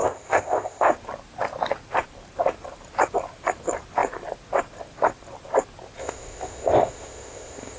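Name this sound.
chewing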